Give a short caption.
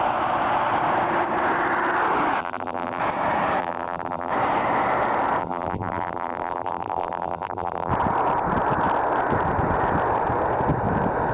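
Road and wind noise inside a car travelling along an interstate highway, with a steady low engine drone underneath.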